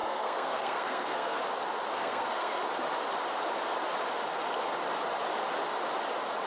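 Steady rush of a flooded creek's running water.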